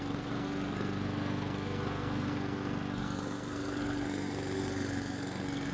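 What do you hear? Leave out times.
Honda HRR216 walk-behind lawn mower's engine running steadily while mowing grass.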